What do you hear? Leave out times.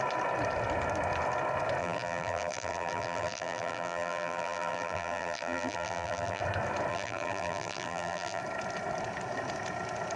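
Motorboat engine and propeller heard underwater.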